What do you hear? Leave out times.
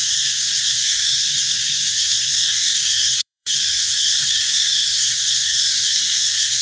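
Steady, dense insect chorus of chirring, the high, unbroken drone of forest cicadas or crickets.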